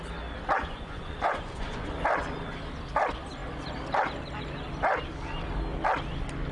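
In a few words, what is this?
dog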